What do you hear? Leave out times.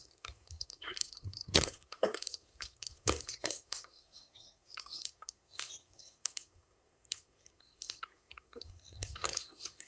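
Bicycle rattling and clicking irregularly as it rolls over bumpy grass, in scattered bursts with quieter gaps between.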